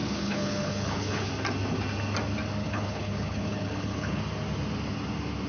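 Komatsu PC200 excavator's diesel engine running steadily while its arm and loaded bucket move, with a thin hydraulic whine and a few sharp clinks.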